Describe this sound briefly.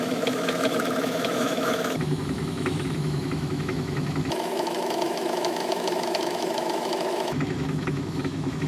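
Myford ML7 hobby lathe running, with a twist drill from the tailstock boring into a spinning phosphor bronze bar.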